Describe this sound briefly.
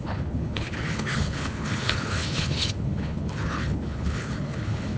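Thin pages of a thick hardbound Quran being turned and smoothed by hand: faint paper rustling in several bouts, with a few small sharp clicks.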